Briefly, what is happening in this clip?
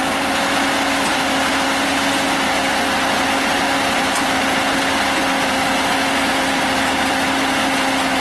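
Komatsu 931.1 forestry harvester's diesel engine running steadily with a droning tone as the machine creeps up onto a low-loader trailer.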